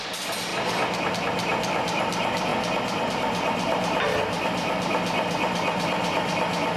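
A machine running steadily with a fast, even ticking over its hum, as hot iron is worked at the forge.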